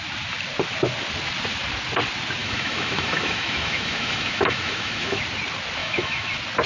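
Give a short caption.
Sparse, sharp wooden taps and knocks as small finished wooden pieces are handled and set down on a wooden tabletop.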